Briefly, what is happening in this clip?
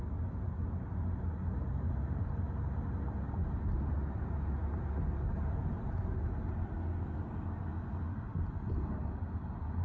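Road and engine noise of a moving car heard from inside the cabin.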